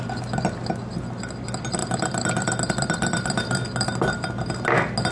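Light clinking of a small glass bowl and a mini whisk against a glass mixing bowl, with faint ringing and a sharper clink about four and a half seconds in.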